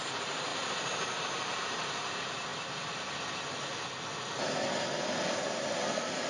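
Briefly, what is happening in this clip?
Small model gas turbine of a scale GT3 locomotive running steadily with a loud rushing whine.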